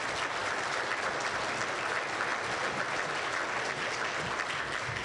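Audience applauding, a dense, even clapping that holds steady in level.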